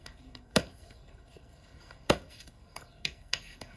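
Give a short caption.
A heavy blade chopping pork.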